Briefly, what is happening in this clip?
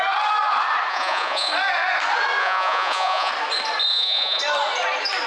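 Basketball game in a large sports hall: indistinct voices of boys calling out on court, with the ball bouncing, all echoing in the hall.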